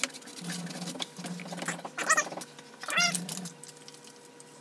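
A cat meowing twice, two short rising-and-falling calls about a second apart in the middle, over light clicks and rubbing from handling a vinyl door panel.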